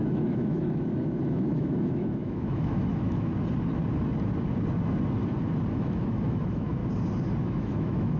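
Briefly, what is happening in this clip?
Steady rushing jet cabin noise of a Boeing 737-800 in flight, airflow and its CFM56 engines heard from inside the cabin.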